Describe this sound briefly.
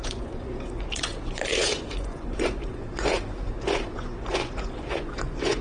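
Close-miked eating: continual chewing and crunching as a meal of rice, fish and raw cucumber is eaten by hand.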